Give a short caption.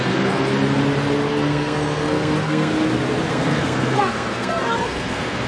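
Busy city street noise picked up while walking: a steady rush of traffic and wind on the phone microphone.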